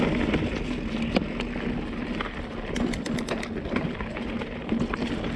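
Mountain bike rolling over a leaf-covered dirt trail: steady tyre noise on dirt and dry leaves, with scattered rattles and clicks from the bike over bumps and a quick run of clicks about three seconds in.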